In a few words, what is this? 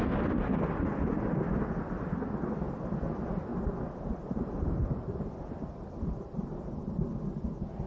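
thunder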